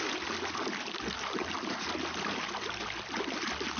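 Fingers scrubbing a toy in thick muddy water: continuous wet squelching, sloshing and trickling.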